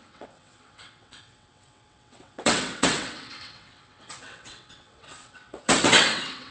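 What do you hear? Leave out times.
Boxing gloves punching a leather heavy bag.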